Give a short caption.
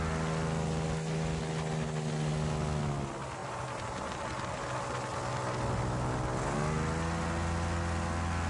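Airboat's 30 hp Loncin engine and propeller running under way, revs rising and falling with the throttle in several surges.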